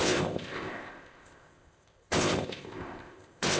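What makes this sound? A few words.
gunshot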